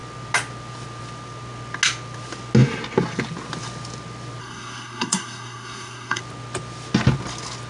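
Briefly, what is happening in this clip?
Pink slime being kneaded and squeezed by hand with lotion mixed in, giving irregular sharp clicks and pops with a few softer squelches, over a steady low hum.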